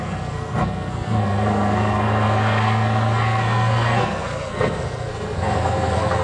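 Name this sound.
truck engine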